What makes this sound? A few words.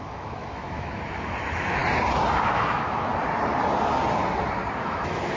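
vehicle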